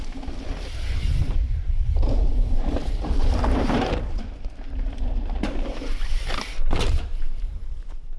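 Mountain bike tyres rolling and crunching over a loose dirt trail as the rider corners past, with a low rumble underneath. The noise swells and fades several times and is loudest in a sudden burst about six and a half seconds in.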